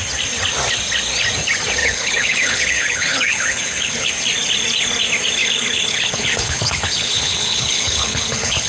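Forest ambience: a steady high-pitched insect drone with many short bird chirps over it.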